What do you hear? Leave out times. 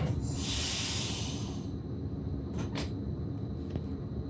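Inside the cab of an SGM Sprinter electric multiple-unit train on the move: a steady low rumble of the running train.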